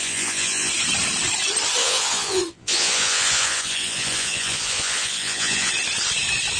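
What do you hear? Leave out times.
Angle grinder with a thin cut-off disc cutting through flat steel plate.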